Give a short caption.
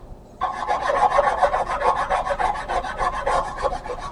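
Soapy toothbrush scrubbing a plastic blow-mold snowman: quick back-and-forth scratching strokes, broken by three short pauses.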